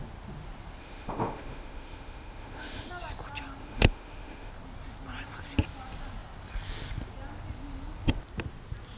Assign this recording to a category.
Soundscapes > Nature